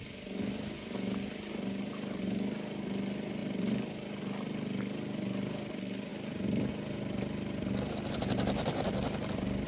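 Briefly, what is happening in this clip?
Portable generator running steadily.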